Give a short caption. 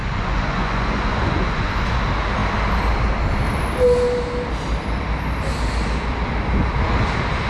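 Coach bus engine running with a steady low rumble.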